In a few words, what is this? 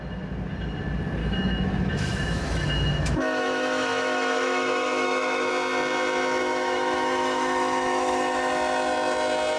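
train horn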